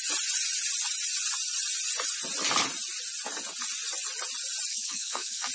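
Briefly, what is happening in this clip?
Grated ginger sizzling in hot oil with cumin seeds in a small steel tadka pan, starting as it is tipped in: the tempering stage of the stuffing.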